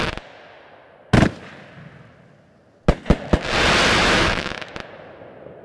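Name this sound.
fireworks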